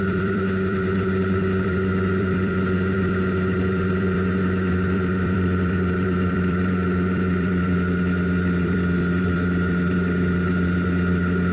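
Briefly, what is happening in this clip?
Simson Schwalbe KR51/2 scooter's 50 cc single-cylinder two-stroke engine running under way at a steady cruising speed, its pitch holding nearly level throughout, heard from on board.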